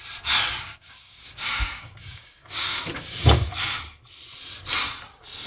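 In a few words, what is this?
breathing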